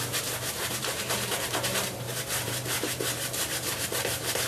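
Mixed-hair shaving brush scrubbing soap lather on a bearded face: faint, quick repeated bristly rubbing strokes as the lather is worked up.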